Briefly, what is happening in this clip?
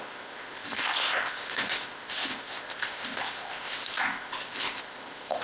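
Hands firming potting soil around a plant in a thin plastic flower pot: irregular crackles, scrapes and rustles of soil and the plastic pot.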